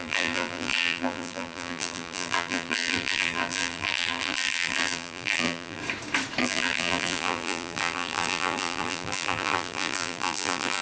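Irregular small metal clicks and scrapes: cap head screws being fitted by hand through a table extension into the steel body of a table saw.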